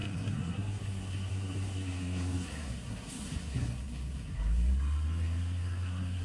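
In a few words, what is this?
diesel engine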